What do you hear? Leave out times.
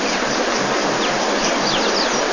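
Outdoor waterhole ambience through a webcam microphone.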